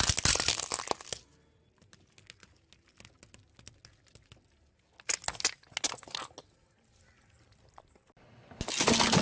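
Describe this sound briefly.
A car tyre rolling over and crushing brittle objects: a series of separate bursts of sharp cracks, snaps and crunches of breaking plastic and glass, with pauses between them.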